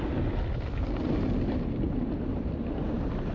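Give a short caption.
A snowboard carving down a groomed run.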